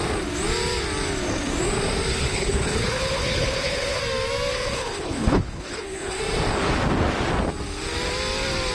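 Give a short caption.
FPV quadcopter's electric motors and propellers whining, with several close pitches that rise and fall as the throttle changes.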